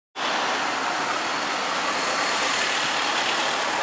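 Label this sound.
traffic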